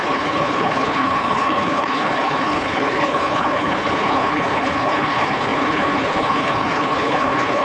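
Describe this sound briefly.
Eighty-year-old Axelson gear-head engine lathe running steadily, a constant machine hum with a high whine from its geared headstock.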